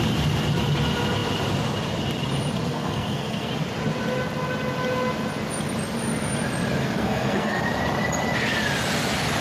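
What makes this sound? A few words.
car horn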